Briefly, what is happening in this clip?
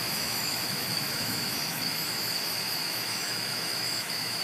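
Night insects, crickets: a steady high trill broken by short gaps.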